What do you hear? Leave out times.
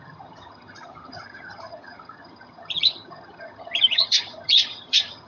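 Pet budgerigars giving short, sharp chirps.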